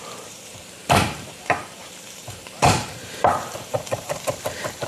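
Chef's knife on a wooden cutting board crushing and chopping garlic. There are two solid knocks about one and three seconds in as the clove is crushed, then a run of quick light taps as the knife chops the crushed garlic.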